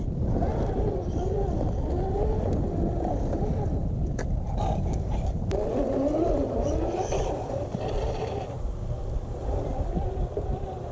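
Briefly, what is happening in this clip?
Wind rumbling on the camera microphone, with the electric motor of an Axial SCX10 II RC rock crawler whining and changing pitch in several stretches as the throttle is worked.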